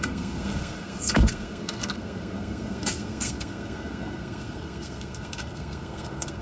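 A pickup truck's door shuts with a single heavy thump about a second in, followed by a few faint clicks over steady low cabin noise.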